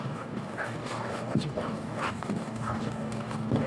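Young Belgian Malinois giving several short, separate barks and yips while straining on its harness line, worked up at the sight of the bite-work decoy.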